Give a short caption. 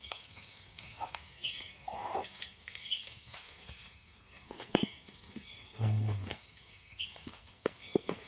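Insect calling.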